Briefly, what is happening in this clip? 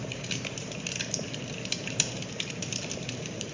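Campfire crackling.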